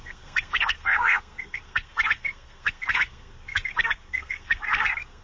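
Common quail calling repeatedly: loud, sharp notes in quick groups of two or three, about once a second, with soft short paired notes between the groups.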